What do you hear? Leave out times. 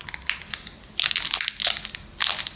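Cake-assembly handling sounds: scattered light taps and clicks.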